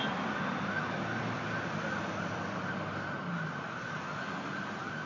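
A vehicle siren warbling in a fast, even repeat, over the low, steady running of a heavy truck's engine.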